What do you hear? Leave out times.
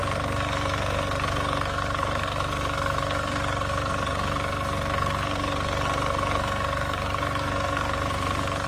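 Weima BSR 1100 BE 12 hp single-cylinder diesel walk-behind tiller running steadily under load while its rotary tines dig through dry soil.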